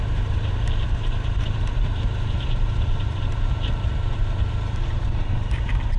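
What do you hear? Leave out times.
Motorcycle running steadily while being ridden, with a heavy low rumble of wind on the microphone.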